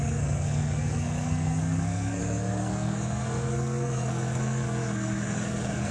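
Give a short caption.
Drag-racing car engines held at high revs on the starting line, the pitch climbing.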